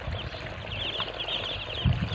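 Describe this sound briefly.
A flock of ducklings peeping.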